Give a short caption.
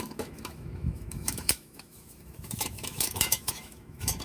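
Swedish military mess kit pots and lids, stainless steel and aluminium, clattering and clinking as they are handled and set down on a glass tabletop.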